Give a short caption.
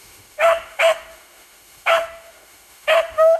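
A pack of beagles baying together in full cry, as hounds do when running a rabbit's scent.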